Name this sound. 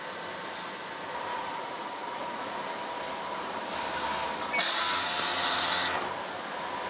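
sewing machine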